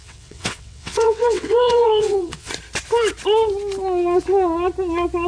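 A child's high voice making long wordless sounds with a rising and falling pitch, starting about half a second in, after a few soft handling clicks.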